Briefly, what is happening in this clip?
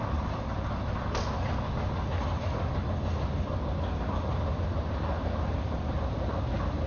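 Long metro escalator running, heard while riding it down: a steady low rumble with a faint rattle.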